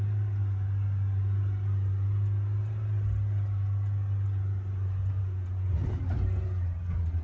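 Off-road 4x4 SUV's engine running with a steady low drone while crawling over rough ground, with a cluster of knocks about six seconds in.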